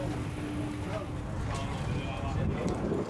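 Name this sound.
baseball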